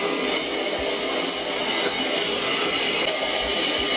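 Jet aircraft engine noise heard in flight: a loud, steady roar with a thin high whine on top.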